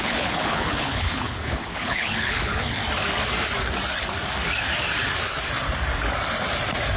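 Wind buffeting the microphone: a steady rushing noise with a low, flickering rumble. There is one sharp click about six and a half seconds in.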